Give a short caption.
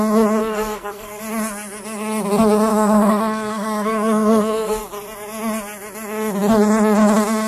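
Bee buzzing in flight.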